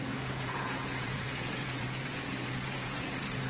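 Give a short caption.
Small horizontal flow pack wrapping machine running: a steady motor hum under an even mechanical whirr.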